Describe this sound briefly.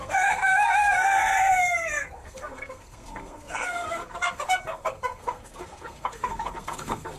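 A flock of Sonali chickens clucking and calling.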